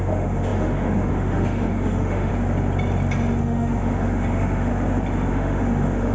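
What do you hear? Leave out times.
Yanmar ViO75 mini excavator's four-cylinder diesel engine running steadily as the machine tracks forward, with a few faint clicks.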